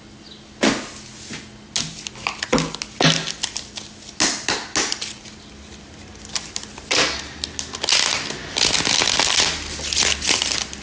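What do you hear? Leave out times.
A tarot deck being shuffled and handled.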